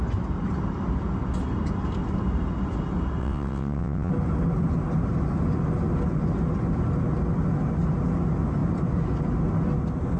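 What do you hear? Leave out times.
Steady cabin noise of an Airbus A380 in cruise, heard from inside the cabin: an even, low-heavy rush of airflow and engines.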